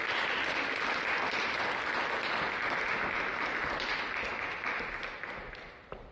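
Audience applauding, the clapping thinning out and dying away over the last two seconds.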